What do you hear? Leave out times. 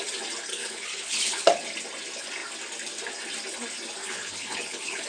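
Steady running water, like a tap running.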